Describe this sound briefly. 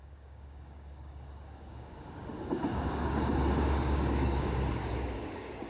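Train passing over a level crossing.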